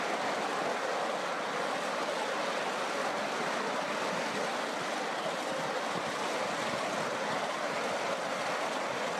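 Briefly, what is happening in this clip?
Coal-fired live-steam miniature Atlantic (4-4-2) locomotive running at speed on a ride-on track: a steady, unbroken mix of exhaust and wheel-on-rail noise.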